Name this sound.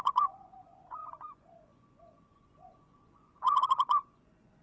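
zebra dove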